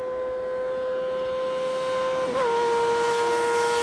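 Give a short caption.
Honda CBR 600F's inline-four engine held at high revs as the motorcycle approaches at speed, one steady note growing steadily louder.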